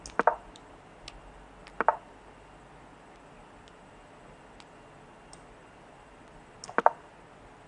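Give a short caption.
Online chess game's piece-move sounds.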